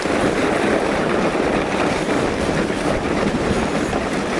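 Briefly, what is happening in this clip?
Steady rattle and rumble of a fat bike riding over packed snow, picked up by a camera mounted on the bike: fat tyres on the snow, with the bike and mount shaking over the bumps in a constant dense clatter.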